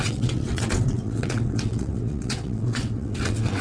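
A paper banknote being folded and handled, giving faint, irregular crinkles and small crackles.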